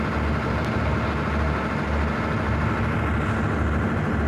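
Diesel-electric engine of an SRT QSY-class locomotive running steadily with a low, uneven throb as the locomotive creeps slowly along the track during shunting.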